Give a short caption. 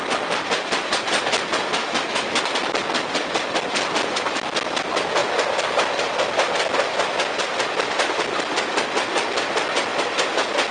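Railway carriage running at speed, its wheels on the track giving a rapid, even beat of knocks from a flat spot worn on one wheel.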